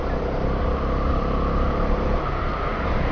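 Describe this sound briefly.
Honda CB125R's 125cc single-cylinder engine running while riding, its pitch shifting up and down with the throttle, over heavy wind rumble on the microphone.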